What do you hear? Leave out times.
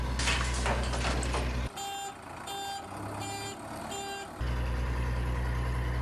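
Heavy truck engine running steadily, with short hisses now and then.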